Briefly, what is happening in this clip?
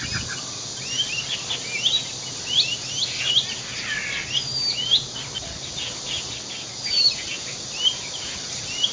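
Many wild birds chirping, quick short rising chirps throughout, over a steady high-pitched insect drone.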